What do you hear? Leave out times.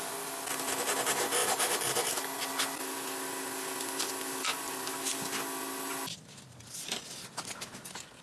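Small handsaw cutting a dovetail into a wooden board against a template guide.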